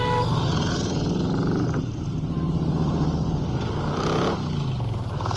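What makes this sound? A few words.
motorcycle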